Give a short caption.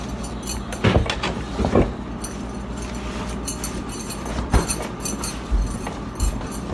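Scattered light knocks and crinkles from a stainless steel pot and a disposable aluminium foil pan as ground-beef meatloaf mixture is scooped by hand from one into the other.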